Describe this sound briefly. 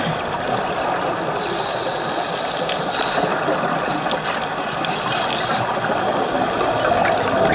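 Scuba breathing heard underwater through a regulator.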